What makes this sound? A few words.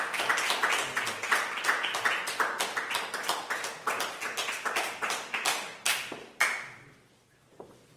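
applause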